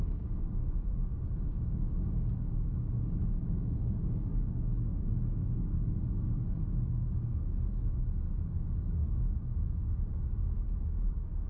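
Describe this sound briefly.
Nissan X-Trail Hybrid driving on the road, heard inside the cabin: steady low road and tyre rumble with the car's running noise, unchanging throughout.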